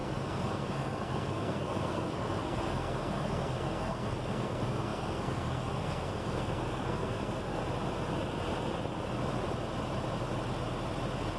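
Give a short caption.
Cabin sound of a Piper PA-28-161 Warrior on a power-off approach: the four-cylinder Lycoming engine idling with the propeller turning, under a steady rush of airflow over the cockpit.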